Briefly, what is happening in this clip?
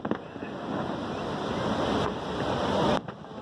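Fireworks shells bursting overhead.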